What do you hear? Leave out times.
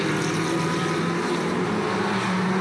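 A pack of scrambler-class stock cars racing, many engines running hard together in a steady drone. The pitch bends up and down as the cars go through the turn.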